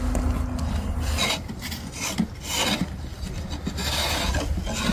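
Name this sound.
woodworking tool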